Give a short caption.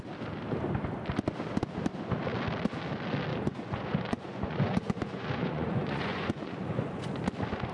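Aerial firework shells bursting in a continuous barrage, many bangs in quick succession over a rumbling, crackling background.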